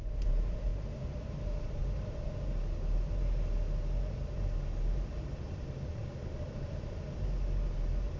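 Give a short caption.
A car driving over a dirt track, heard from the vehicle itself: a steady engine and road rumble.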